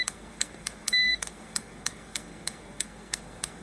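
Kaiweets ST600Y multimeter in continuity mode: its nickel-coated probe tips are tapped together about three or four times a second, each tap a sharp click. The meter's buzzer gives a short high beep only twice, at the start and about a second in. Most of the quick taps are too brief to set off the beep, which shows how fast the meter's continuity response is.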